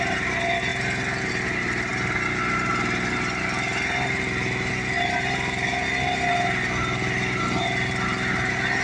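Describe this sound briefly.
Vari Agzat walking tractor's Jikov 1453 engine running steadily under load, pulling a cultivator-and-roller combinator through the soil.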